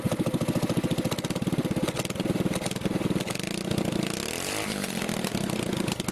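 Predator 212cc single-cylinder four-stroke engine with a stage one intake kit (pod air filter, rejetted carburettor) running at idle. About halfway through, the throttle is opened by hand and the revs rise, then fall back to a steady idle.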